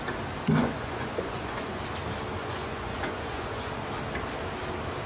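Paintbrush stroking paint along a painted furniture border, a light, repeated scratchy swish about three strokes a second. One sharp knock less than a second in.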